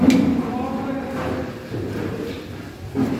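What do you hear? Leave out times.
People talking.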